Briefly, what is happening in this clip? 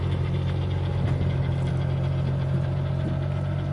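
Pontoon boat's outboard motor idling steadily, run out of the water on a garden hose for water testing.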